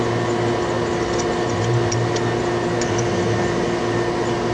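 Steady background hum with a few faint, light metallic ticks scattered through it as a Holley needle and seat valve is turned out of the float bowl by hand.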